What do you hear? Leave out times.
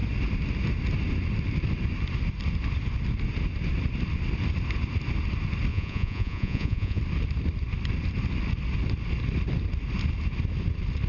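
Steady road and wind noise of a car driving at highway speed, mostly deep and unbroken, heard from inside the vehicle.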